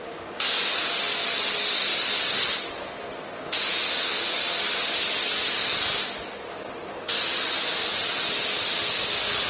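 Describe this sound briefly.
A gravity-feed paint spray gun hisses in three bursts as its trigger is pulled and released.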